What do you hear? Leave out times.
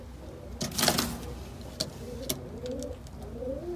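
Birmingham Roller pigeons cooing.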